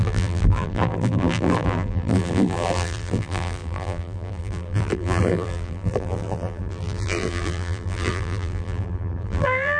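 A cat gives one drawn-out meow near the end that rises and then falls in pitch, the loudest sound here. Before it comes a string of small clicks, taps and rustles of household objects being handled.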